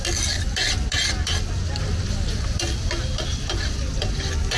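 Liver and tomatoes sizzling on a large flat metal tawa while a metal spatula scrapes and knocks across the griddle in short, repeated strokes, over a steady low rumble.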